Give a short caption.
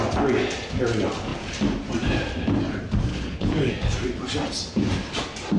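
Rapid taps and clicks on a hardwood floor, with a few louder thumps, from a person doing jumping jacks and floor exercises while a dog walks across the floor.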